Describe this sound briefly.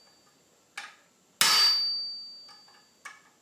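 Hammer blows driving a triangular punch into red-hot steel on an anvil to form the nose.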